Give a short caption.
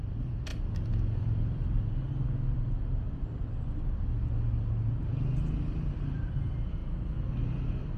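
Street traffic.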